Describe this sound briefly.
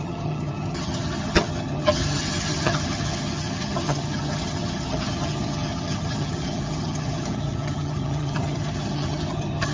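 Food sizzling in a pan.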